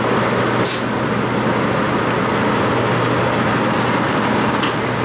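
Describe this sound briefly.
1999 Freightliner semi truck's diesel engine idling steadily.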